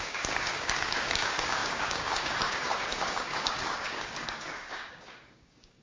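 Audience applause, a dense patter of many hands clapping, that dies away about four and a half to five and a half seconds in.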